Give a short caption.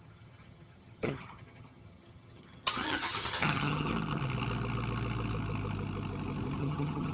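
Straight-piped 5.3 L Vortec V8 in a Chevy Silverado 1500 starting up through its open exhaust.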